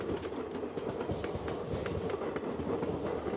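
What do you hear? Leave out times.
WAP7 electric locomotive approaching and passing at speed with a passenger train.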